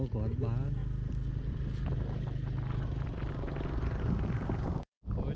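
Motorbike engine running steadily at low revs. It cuts off suddenly for a moment near the end.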